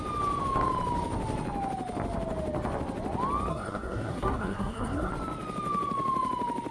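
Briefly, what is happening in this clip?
A siren wailing in two long cycles over a low rumble.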